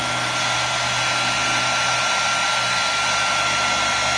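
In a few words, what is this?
hot-air blower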